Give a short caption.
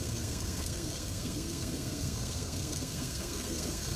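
Water pouring from a watering can onto soil in a steady stream, over a background murmur, with a few sharp clicks in the later part.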